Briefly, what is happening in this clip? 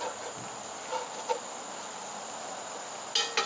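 Wooden spoon stirring and scraping through hash browns in a cast iron Dutch oven, with faint light clicks.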